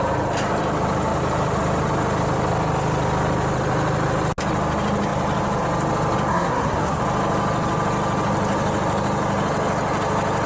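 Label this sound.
engine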